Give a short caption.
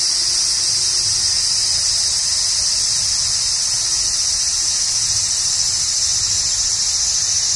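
A dense chorus of insects: a continuous high-pitched shrill that holds steady without breaks.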